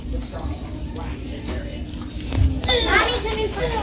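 Indistinct voices over the steady background hum of a store, with a child's voice speaking briefly about three seconds in.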